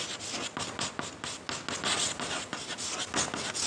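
Chalk writing on a blackboard: a faint, irregular series of short taps and scrapes as each symbol is written.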